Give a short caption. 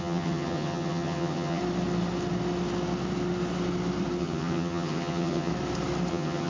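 Self-propelled forage harvester chopping standing maize and blowing it into a trailer, with the tractor pulling the trailer running alongside: a loud, steady machine drone with an unchanging hum.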